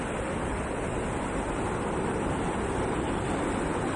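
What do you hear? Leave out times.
Ocean surf breaking on a beach, a steady, even rush of waves with no single crash standing out.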